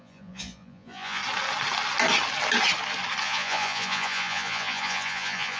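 Glass pan lid lifted with a light click about half a second in, releasing a steady sizzle of chayote strips simmering in their own juice. A metal spoon knocks twice against the pan as the chayote is stirred.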